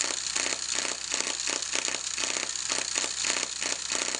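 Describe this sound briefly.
Miniature single-cylinder air-cooled hit-and-miss engine hand-started by its flywheel: two short bursts of firing.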